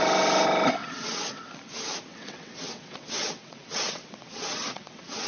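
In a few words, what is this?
airbrush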